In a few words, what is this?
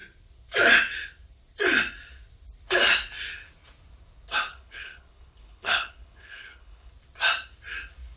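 breathing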